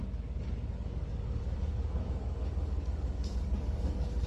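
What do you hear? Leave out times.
A pair of diesel-electric locomotives running past at the head of a freight train. Their deep engine rumble grows louder as they come alongside, with a few sharp clicks from wheels on rail joints.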